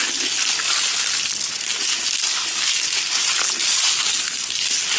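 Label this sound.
footsteps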